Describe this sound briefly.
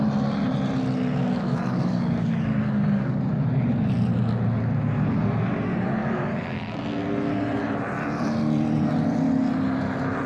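A field of super late model stock cars' V8 engines running laps of a short oval, several engine notes rising and falling over one another as cars accelerate and pass.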